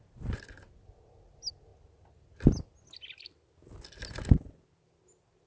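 Small songbirds at a seed feeder giving a few short, high chirps and a brief twittering call about three seconds in. Three loud, rushing noise bursts cut in, near the start, just before the twitter and toward the end.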